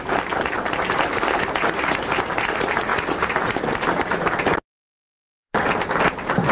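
Audience applauding, a dense patter of many hands clapping. The sound cuts out completely for about a second near two-thirds through, then the clapping resumes.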